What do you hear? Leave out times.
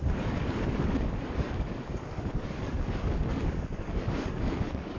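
Wind buffeting the microphone and a mountain bike's tyres and frame rattling over a loose, rocky trail during a fast descent. The noise is heavy and full of small knocks.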